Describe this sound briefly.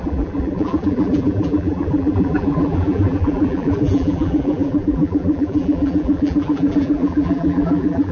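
New Orleans St. Charles streetcar running along its line, heard from inside the car: a steady motor hum with a fast, even pulsing over a low rumble and rattle.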